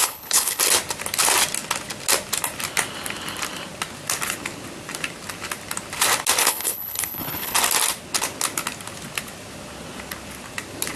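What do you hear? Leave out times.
Plastic pieces of an mf8 Radiolarian 2 twisty puzzle clicking and clacking as its faces are turned by hand, in irregular runs of sharp clicks with short pauses between turns while it is being scrambled.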